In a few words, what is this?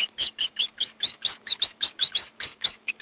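hamster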